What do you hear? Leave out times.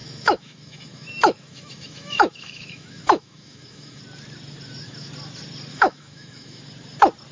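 Watercock (Gallicrex cinerea) calling: a series of short, loud notes, each dropping steeply in pitch.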